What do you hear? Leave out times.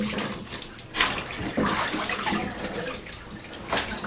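Water splashing and sloshing in a bathtub as a wet Newfoundland puppy is held and rubbed down, in irregular uneven splashes.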